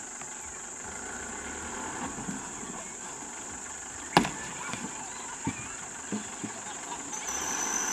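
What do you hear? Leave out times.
Insects droning steadily at a high pitch, with faint voices in the background. Two sharp knocks stand out.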